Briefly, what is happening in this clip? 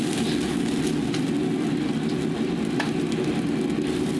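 Commercial gas wok burner running with a loud, steady low rush under a hot wok.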